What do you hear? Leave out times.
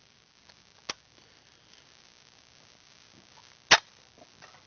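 Three sharp metallic clicks from a Hotchkiss M1914 machine gun's feed as a cartridge feed strip is worked into it.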